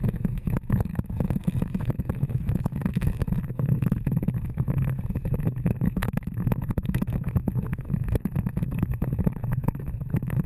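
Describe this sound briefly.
Wind and water rushing past an action camera riding on a towed inflatable tube: a loud, steady, low rumble of wind buffeting the microphone, with constant small splashes and knocks.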